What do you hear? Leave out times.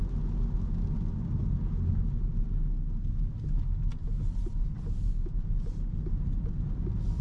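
Cabin noise of a 2024 Opel Corsa cruising on a wet road: a steady low rumble of tyres and road with the engine running quietly underneath, and a few faint brief hisses of water from the tyres.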